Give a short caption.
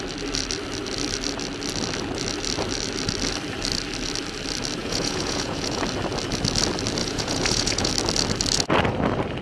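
Bicycle tyres rolling over a gravel track, with wind buffeting the microphone of a camera mounted on the bike.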